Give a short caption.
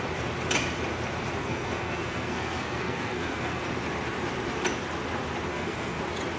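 Warner & Swasey No. 4A turret lathe running with a steady mechanical rumble and whir.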